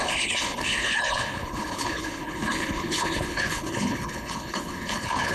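Inside an elevator car: a steady faint hum under rubbing noise and a few sharp clicks, the loudest click about five seconds in.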